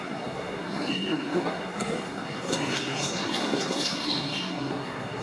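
Male barn swallow singing from a perch: a rapid twittering warble of chirps and trills, with a couple of brief notes early on and a dense run about two and a half to four and a half seconds in, over a steady rumble of train and station noise.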